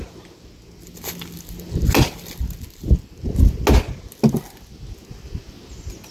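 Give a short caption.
Axe chopping into a dry, dead tree branch.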